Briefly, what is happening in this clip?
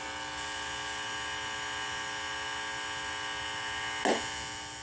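Heathkit T-3 signal tracer's speaker putting out a steady hum rich in harmonics.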